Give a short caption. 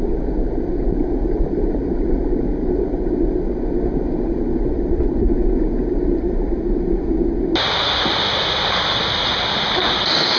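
Rushing creek water and waterfall noise in a rocky canyon.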